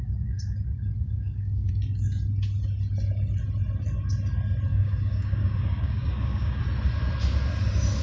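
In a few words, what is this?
train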